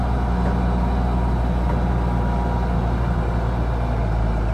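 Diesel engine of a Grove RT530E rough-terrain crane running steadily and loud, an even low drone that holds the same pitch throughout.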